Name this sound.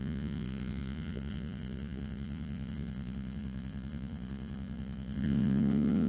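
quad bike engine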